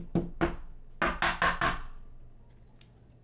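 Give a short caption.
Hands handling trading cards on a table.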